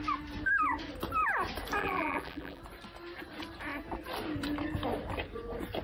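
Ten-day-old golden retriever puppies whimpering: several short, high-pitched squeals that fall in pitch, bunched in the first two and a half seconds, then only faint rustling.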